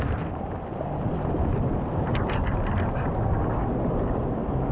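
Water sloshing and washing right against a camera held at the surface of a shallow pool: a steady churning rush on the microphone, with a few brief sharper splashes.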